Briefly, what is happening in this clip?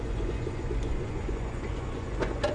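Steady hum of an aquarium water pump.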